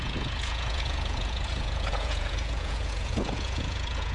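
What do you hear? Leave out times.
1961 Massey Ferguson 35's 2.3-litre four-cylinder diesel engine running steadily under load, pulling a two-furrow mounted plough through the ground.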